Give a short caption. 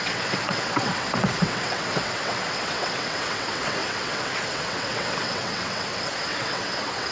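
Steady high-pitched insect chorus holding two even pitches throughout.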